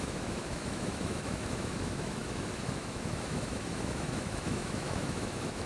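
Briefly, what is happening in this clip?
Wind rushing over the microphone of a camera on a moving motorcycle, with the bike's running and road noise underneath.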